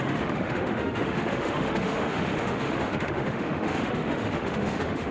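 Steady running noise of a passenger express train at speed: a continuous rumble and rush that holds even throughout.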